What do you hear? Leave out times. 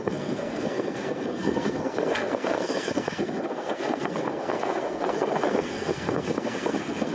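Komatsu PC210 hydraulic excavator's diesel engine running steadily under load.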